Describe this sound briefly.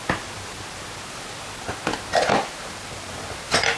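Irregular light clicks and clinks, some in quick clusters, of toy truck parts, a paintbrush and a gripping tool knocking against each other and a plastic tub while the parts are scrubbed in liquid.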